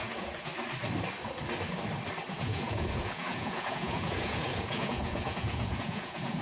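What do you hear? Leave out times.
Passenger express train running at speed, heard from an open coach door: a steady rush of wheel and rail noise.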